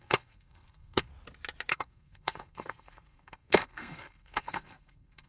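Crinkly potato-chip bag being pulled open and handled: a series of sharp crackles, the loudest about three quarters of the way through.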